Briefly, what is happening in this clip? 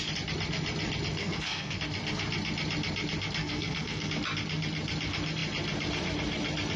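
Sheet-metal press forming a steel tray, its motor running with a steady machine hum.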